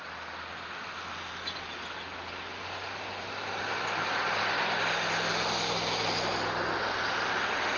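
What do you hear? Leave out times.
Road traffic crossing: cars and a van driving past with engine and tyre noise.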